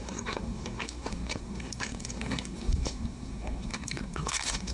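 A person chewing food close to the microphone, with small wet mouth clicks, then a louder crunchy bite into a slice of pizza about four and a half seconds in.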